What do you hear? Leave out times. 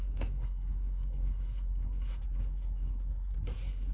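Plastic packaging crinkling and rustling in bursts as it is handled, over the steady low drone of an idling semi-truck diesel engine.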